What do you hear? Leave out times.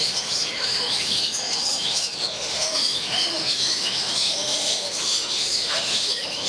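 Dense, unbroken chorus of many caged songbirds singing at once, a long-tailed shrike (cendet) among them, with faint human voices beneath.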